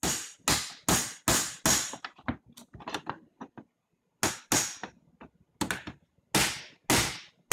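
Hammer blows on the metal case and drive mount of a desktop computer, knocking its hard disk drive loose. A quick run of five hard blows, then lighter taps, a short pause about four seconds in, and more hard blows about half a second apart.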